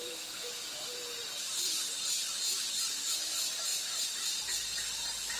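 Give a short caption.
Wild riverside soundscape: a steady high drone of insects with scattered bird calls, including short low notes.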